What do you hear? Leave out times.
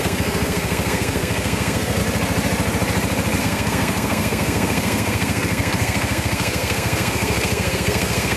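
Rice mill machinery running steadily, a constant mechanical hum, with polished rice grains pouring out of its metal chutes into the bins.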